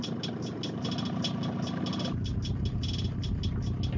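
Two-stroke Yamaha outboard motor idling as the jon boat creeps along at low speed. A heavier low rumble comes in a little over two seconds in.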